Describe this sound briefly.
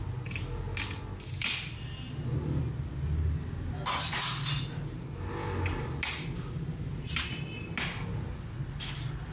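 Glass pieces clinking and knocking on a glass work table as they are handled, about a dozen separate sharp clinks, some ringing briefly.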